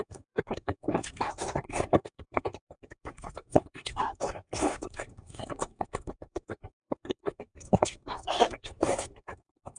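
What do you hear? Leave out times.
Close-miked eating sounds of a person biting and chewing a chili-sauced braised pig's trotter, with irregular bursts of mouth clicks and chewing noise.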